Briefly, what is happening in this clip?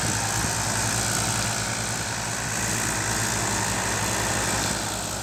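Two tractors' diesel engines running steadily under load as they drive rotavators through the soil.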